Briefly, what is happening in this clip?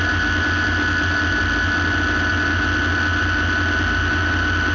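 Light turbine helicopter heard from inside the cockpit in flight: a steady high turbine whine over a low rumble, holding an even pitch and level throughout.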